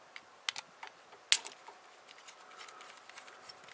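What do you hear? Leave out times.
Scattered small clicks and scrapes of a screwdriver loosening the wire's terminal screw on a plastic-cased circuit breaker held in the hand.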